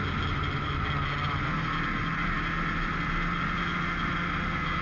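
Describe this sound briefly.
Polaris snowmobile engine running steadily at trail speed, heard from on the sled.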